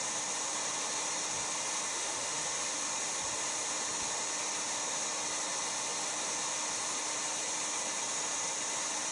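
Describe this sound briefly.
Bee vacuum running steadily, its suction motor drawing honey bees off a glove into the hose, with a few soft low knocks from handling.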